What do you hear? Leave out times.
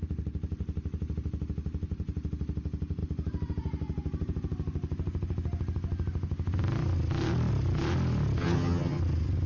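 Suzuki GSX-R150's single-cylinder engine idling through a Yoshimura R11 aftermarket exhaust with a deep, bassy pulsing note.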